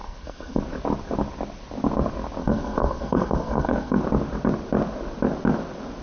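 Fireworks shells bursting in a rapid, irregular string of bangs that thickens in the middle and stops about two-thirds of the way in.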